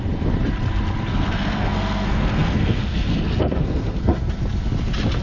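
Mini digger's engine running as its bucket digs and lifts spoil from a waterlogged trench, with wind buffeting the microphone.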